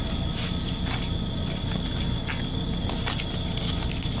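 Trading cards being handled and sorted by hand: scattered soft clicks and rustles of card stock, coming closer together near the end, over a faint steady hum.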